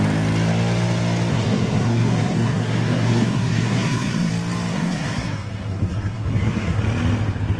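ATV (quad bike) engine pulling hard through deep muddy water, its revs rising at the start and then holding steady, with water and mud splashing. About five and a half seconds in, the engine note drops away and becomes rougher.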